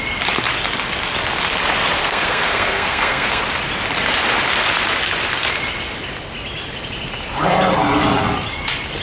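Rainforest ambience with a steady high-pitched insect drone, and the rustle and crackle of a Bornean pygmy elephant moving through leafy undergrowth. A short animal call sounds about seven and a half seconds in.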